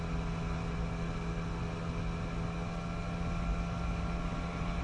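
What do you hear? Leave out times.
Outboard motor driving an inflatable boat, opened up for a power test.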